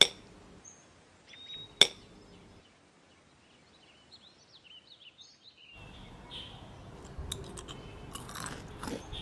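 Two sharp clicks with a short ring, about half a second and one and a half seconds in: pieces of hard sugar candy (kohakutou) set down on a slate board. Faint bird chirps follow. From about two-thirds of the way in there is crunchy chewing of the candy, whose sugar crust crackles as it is bitten.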